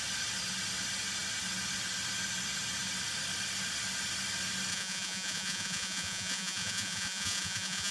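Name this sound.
boiler fan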